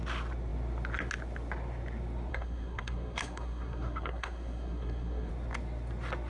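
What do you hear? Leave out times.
Scattered light clicks and taps as small plastic slime containers and butter slime are handled on a wooden shelf, over a steady low hum.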